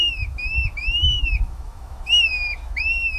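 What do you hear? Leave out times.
Finger whistling imitating shorebird calls. It opens with a few short sharp piping notes of a Eurasian oystercatcher.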